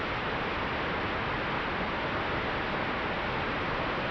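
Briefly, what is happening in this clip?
Steady, loud rush of airflow and propeller noise from an RC model Maule airplane in flight, heard from a camera mounted on the plane, with a faint steady tone from its motor underneath.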